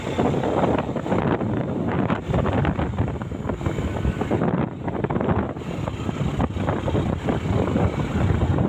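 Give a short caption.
Wind buffeting the microphone over the engine and road noise of a vehicle moving fast, loud and gusty throughout.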